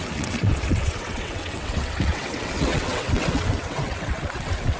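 Wind buffeting the microphone in uneven low gusts over a steady rushing hiss.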